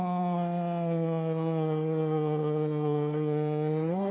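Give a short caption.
Two-stroke chainsaw held at high revs, cutting through a blue gum limb, its pitch steady.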